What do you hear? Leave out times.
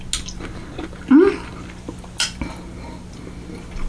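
A person chewing and biting soft, juicy canned pineapple slices with mustard, with wet mouth sounds and a few scattered sharp clicks.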